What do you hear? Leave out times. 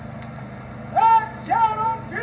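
A man's Albanian funeral lament (vajtim).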